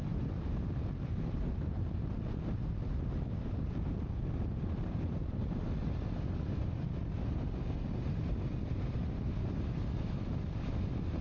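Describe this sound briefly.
Motorcycle riding along at a steady speed: a loud, even wind rumble on the helmet-mounted microphone, with the bike's engine and road noise underneath.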